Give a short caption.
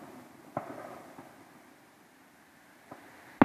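Fireworks display.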